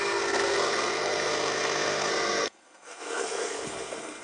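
Capsule espresso machine's pump running with a steady hum while the espresso pours, then cutting off suddenly a little over halfway through as the brew ends.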